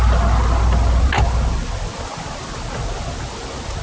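Rear disc brake caliper being pushed back into place over the pads, with a single sharp metal click about one and a half seconds in. A low rumble runs underneath and fades out about two seconds in.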